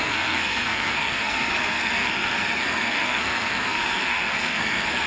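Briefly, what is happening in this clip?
Steady rush of a cave stream pouring over small waterfalls into pools in a limestone streamway.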